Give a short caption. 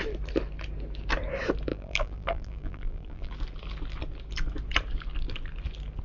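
Close-miked biting and chewing of braised pork belly, a dense, irregular run of quick mouth clicks and smacks.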